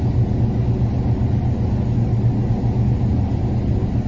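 Ship's engine running steadily, a constant low drone.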